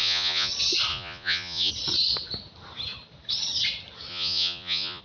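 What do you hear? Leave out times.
Small birds chirping.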